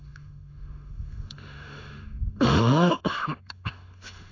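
A person clears their throat once with a short, loud throaty grunt about halfway through. A few sharp clicks follow, over a steady low hum.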